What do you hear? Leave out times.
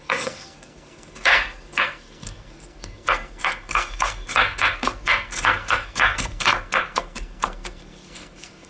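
Knife chopping food on a cutting board.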